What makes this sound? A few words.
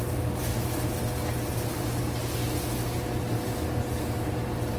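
dough mixer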